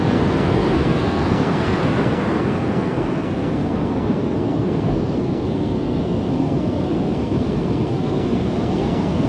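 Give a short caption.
Steady rush of ocean surf breaking and washing up the beach, with wind buffeting the microphone.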